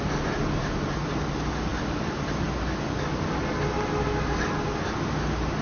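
Broad-edged calligraphy pen nib scratching across card in short strokes as letters are written, over a low steady background hum.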